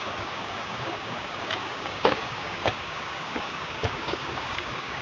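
Footsteps climbing wet concrete steps: a run of sharp clicks, the loudest a little over two seconds in, then lighter ones about every half second, over a steady hiss.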